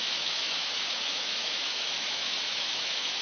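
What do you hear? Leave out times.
Waterfall pouring down a rock face into a pool.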